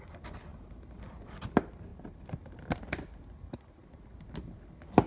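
A bag of tortilla chips being handled, giving a few scattered crinkles and crackles, the sharpest about five seconds in.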